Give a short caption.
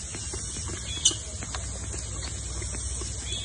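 Macaque eating a banana: soft, scattered mouth clicks and smacks over a steady hiss.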